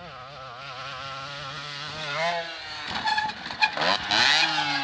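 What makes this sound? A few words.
dirt bike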